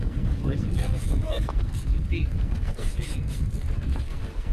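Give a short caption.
Wind buffeting the microphone over the low, steady rumble of a boat at sea, with water washing along the hull.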